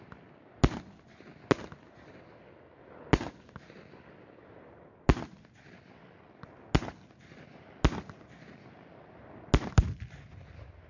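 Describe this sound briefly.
A 25-shot 200 g consumer firework cake firing its shots one after another.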